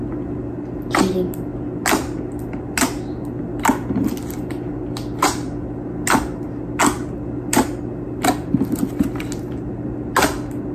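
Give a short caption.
Pink slime being squished and pressed by hand on a tabletop, giving short sharp pops and clicks as trapped air bursts.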